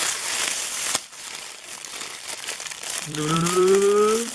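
Thin red plastic wrapping crinkling as it is pulled off a die-cast toy truck by hand, loudest in the first second. Near the end, a man's voice gives a short wordless sound that rises in pitch.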